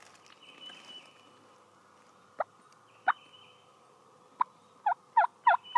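Turkey yelps: three spaced single yelps, then a quicker run of about six, each a short, sharp note falling in pitch.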